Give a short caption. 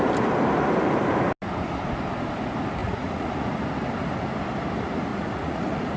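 Steady rush of flowing river water.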